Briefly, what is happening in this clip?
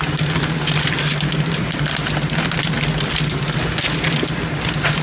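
Wet window tint film crinkling and crackling as it is handled and rolled against the inside of a windshield, many small irregular clicks, over a steady low hum.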